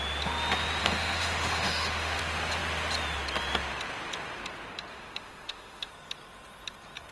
Poznan, Mateckiego street - unreadable cd part 2
cd drive tries to read a different cd. last attempt to get the data. time to give up for good. the glitchy sounds vary from cd to cd but I have no idea what drives the different behavior of the drive. The cd don't seem to be scratched or anything. One can basically get a whole range of sounds just by switching the cd. this particular one reminds me a bit of Oval's track called Textuell. (roland r-07)
Poznań, Poland, April 2019